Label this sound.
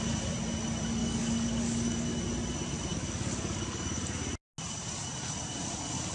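vehicle engine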